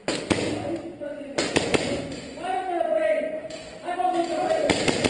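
Several sharp cracks of airsoft guns firing in an exchange, with players' voices shouting between the shots.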